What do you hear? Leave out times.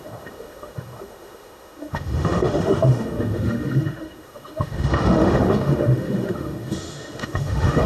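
Scuba regulator breathing heard underwater: a short hiss of air through the regulator on each inhale.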